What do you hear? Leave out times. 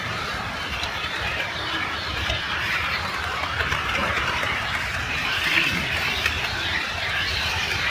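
HO-scale model train running on sectional track, making a steady hissing, rolling noise that swells and fades over the stretch.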